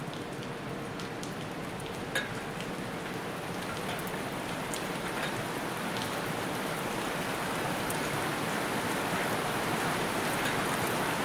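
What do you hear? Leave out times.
Steady rain falling, with scattered single drops striking close by as separate ticks.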